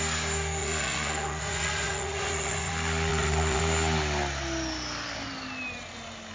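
Radio-controlled helicopter's motor and rotor running at a steady speed, then winding down from about three and a half seconds in, the pitch falling and the sound fading: the helicopter has landed and is spooling down.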